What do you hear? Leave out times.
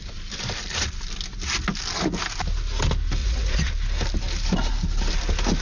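Crinkling and rustling of reflective foil insulation window covers being handled and pressed into a minivan's windows, with scattered light taps and knocks.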